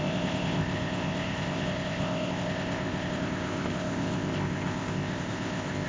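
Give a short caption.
Kubota L5018 tractor's diesel engine running under load with a rotary tiller churning a wet paddy field.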